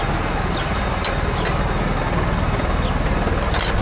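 Aérospatiale Gazelle single-turbine helicopter running while hovering low near the ground: a steady rumble of the rotor and turbine with a thin, steady high whine. A few sharp clicks come through, about a second in, shortly after, and near the end.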